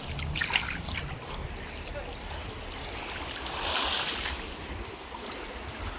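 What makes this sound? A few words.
sea waves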